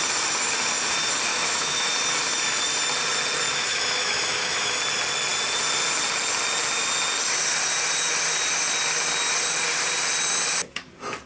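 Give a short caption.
Light metal clicks and clatter from fitting the valves with a valve spring compressor.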